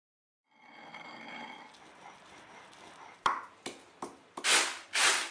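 Stone mortar and pestle pounding: four sharp knocks about half a second apart, then two loud crunching grinds.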